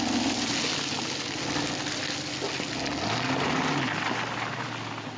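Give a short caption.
Aston Martin DBX's twin-turbo V8 revving as the SUV drives through mud, the engine note mixed with a rushing, hissing noise of tyres and spraying mud.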